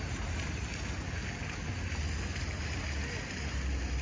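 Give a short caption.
Wind buffeting the microphone as a low, uneven rumble over a steady outdoor hiss.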